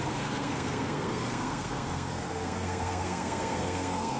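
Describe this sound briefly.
Street traffic: cars, vans and motor scooters passing with engines running, the hum swelling and fading as vehicles come and go.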